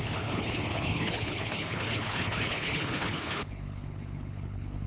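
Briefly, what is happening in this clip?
Combine harvester running in the field: a steady drone of its engine and threshing machinery with a strong low hum.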